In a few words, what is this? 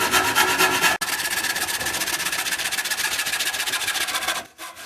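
handsaw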